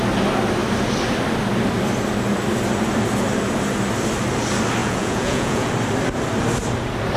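Steady drone of factory machinery running, a continuous low hum with noise over it.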